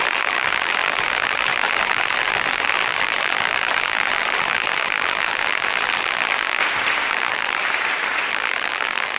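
Concert audience applauding steadily, the clapping easing off slightly near the end.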